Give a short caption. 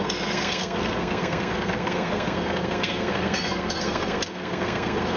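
Forge blower and fire giving a loud, steady rush with a low hum while the knife steel heats for forge welding, with a few single knocks.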